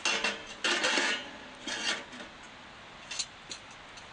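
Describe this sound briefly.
Small sheet-metal wood stove being handled: its door and parts clank and rattle in several short bursts of metal knocks, some ringing briefly.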